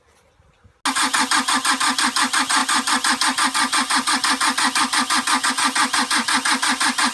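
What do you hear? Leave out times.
Small diesel engine of a road train's diesel-driven air-conditioning unit, which drives a Bock refrigerant compressor, being started repeatedly.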